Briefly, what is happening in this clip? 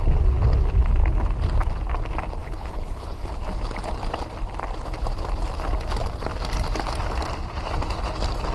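Bicycle tyres crunching and crackling over a gravel path, with the bike rattling over the bumps and wind rumbling on the microphone.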